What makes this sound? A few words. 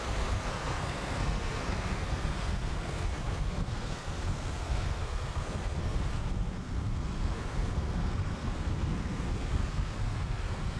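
ocean waves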